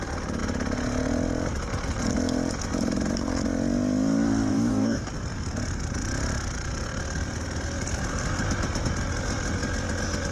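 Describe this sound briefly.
Enduro motorcycle engine running under way on a dirt trail, its revs rising and falling as the throttle opens and closes, with louder pulls at a few points.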